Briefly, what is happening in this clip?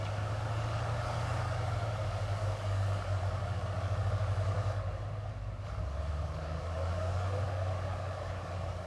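Heavy diesel engine of a working machine under changing load, its note rising and falling in about five surges.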